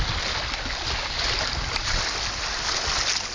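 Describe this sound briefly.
Wind buffeting the microphone over water rushing and splashing past the hull and pontoon float of a canoe under way at speed. The sound is a steady, loud mix of low rumble and hiss.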